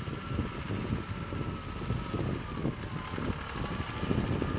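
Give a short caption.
John Deere tractor's diesel engine running steadily under load as it pulls a disc plough through dry brush, with a thin wavering whine over it for much of the time.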